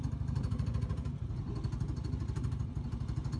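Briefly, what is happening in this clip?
A steady low mechanical rumble with fast, even pulsing, like a running motor or engine.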